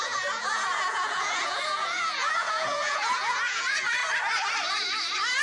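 A group of children laughing loudly together, several high voices overlapping without a break.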